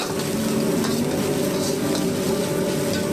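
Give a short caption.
Egg fried rice with shrimp and leek sizzling in a wok over a gas flame, stirred and scraped by a metal ladle with many small scrapes and clinks.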